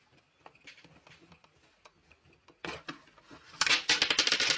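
Plastic Kindi Kids toy fridge being opened by hand, its doors and small plastic toy groceries knocking and clattering: light clicks at first, a loud knock about three seconds in, then a dense rattling clatter near the end.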